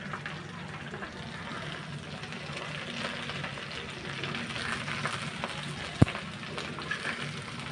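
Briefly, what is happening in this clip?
Diced pumpkin and other vegetables sizzling in hot oil in a frying pan, stirred with a metal spatula that clicks and scrapes against the pan.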